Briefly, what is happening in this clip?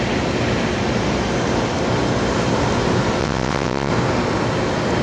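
Steady low roar of distant ocean surf, with wind rumbling on the microphone.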